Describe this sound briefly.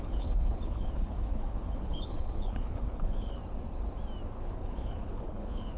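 A low, uneven outdoor rumble, with a small bird calling over it: a couple of short high chirps early on.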